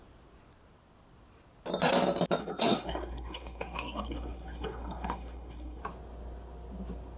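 Ice cubes in a tall glass clinking sharply about two seconds in, then a drink pouring from a pouch over the ice, with a steady liquid sound and scattered small ticks from the ice.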